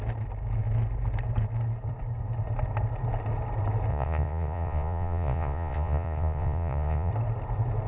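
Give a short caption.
Bicycle riding along a concrete sidewalk, heard through a handlebar-mounted GoPro: a steady low rumble of wind and tyre noise.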